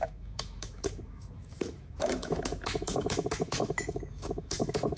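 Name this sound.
utensils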